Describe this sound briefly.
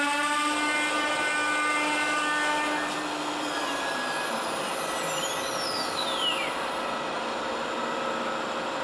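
A CNC router's electric spindle spins up.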